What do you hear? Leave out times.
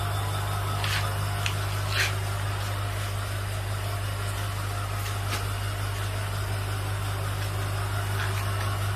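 Steady low hum of aquarium pump equipment running, with a few faint brief clicks.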